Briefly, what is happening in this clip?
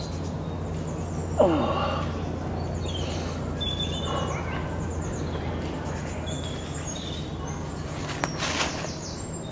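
Birds chirping in short high calls over a steady low hum.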